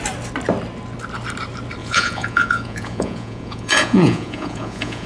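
Knives and forks clinking and scraping on china dinner plates as two people cut their food, with a few sharp clinks and a short squeak of a blade on a plate. A brief voiced sound comes about four seconds in.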